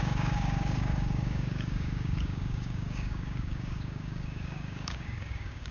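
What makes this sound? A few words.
rooster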